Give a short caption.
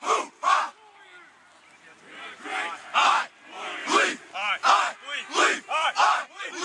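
Rugby team shouting a pre-match war cry in a huddle.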